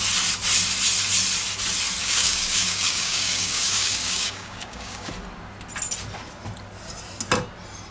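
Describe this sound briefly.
Plastic spatula scraping a stuck spring roll wrapper off a nonstick frying pan in quick strokes.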